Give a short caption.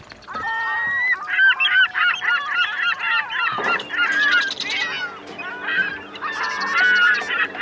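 A flock of gulls calling continuously, many cries and squawks overlapping.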